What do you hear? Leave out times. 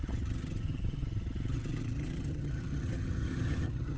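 KTM 350 SX-F's single-cylinder four-stroke engine, ridden hard around a motocross track, its revs rising and falling again and again through the gears and corners.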